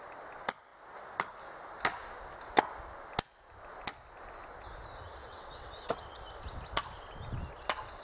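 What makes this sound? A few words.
hand saw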